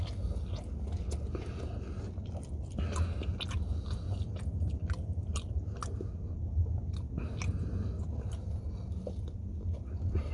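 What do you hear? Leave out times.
A person biting and chewing a fast-food burger-and-fries meal, with many small wet, crunchy clicks, over a steady low hum.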